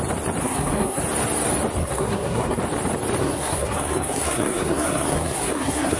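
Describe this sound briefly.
Propeller aircraft's engines running steadily on the ground, with propwash blowing across the helmet-mounted microphone as a constant rushing wind noise.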